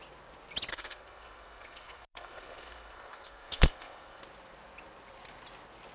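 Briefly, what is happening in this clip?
Caged finches fluttering their wings as they bathe.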